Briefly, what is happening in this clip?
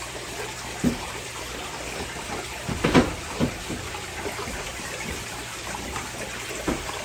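Aquarium water trickling and splashing steadily, over a low steady hum, with a few sharp knocks against the plastic isolation box.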